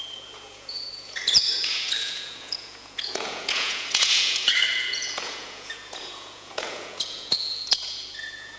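Sneakers squeaking in short high chirps on a gymnasium floor as two canne de combat fighters move about, with a few sharp knocks and a louder rush of noise midway, echoing in a large hall.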